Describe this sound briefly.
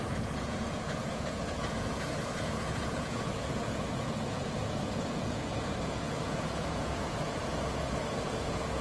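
Case IH Axial-Flow 8240 combine harvester running under load while cutting barley: its engine and threshing machinery make a steady drone with a hum.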